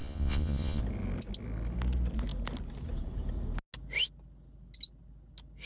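Car cabin noise from driving, a steady low rumble, with short high calls from birds caged in the back. The rumble drops off abruptly about four seconds in, and brief chirps then stand out three times.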